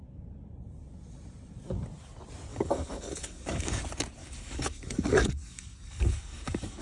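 Handling noise from a phone being moved about against clothing and fabric: rustling and irregular knocks over a low car-cabin rumble, with one sharp knock near the end.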